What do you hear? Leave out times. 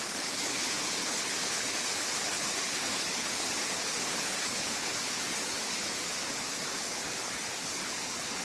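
Strong storm wind rushing through the leaves of trees and palms: a steady high hiss of thrashing foliage that swells slightly and eases.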